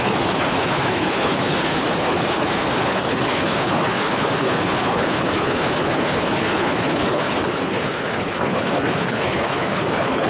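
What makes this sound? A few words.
floodwater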